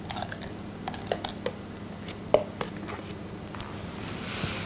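Mayonnaise going from its jar into a glass mixing bowl of macaroni: a few faint, soft wet squishes and light clicks against a quiet background.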